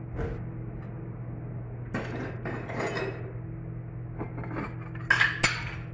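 Dishes and cups clinking and knocking as they are set onto kitchen cabinet shelves: a scattered run of short clinks, the two loudest about five and five and a half seconds in. A steady low hum runs underneath.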